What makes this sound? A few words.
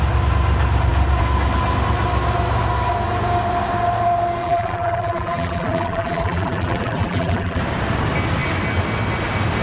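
freight train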